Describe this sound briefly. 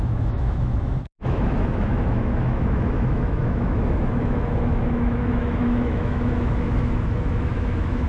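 Volkswagen Kombi driving at highway speed: steady engine and road noise inside the van, with a low drone.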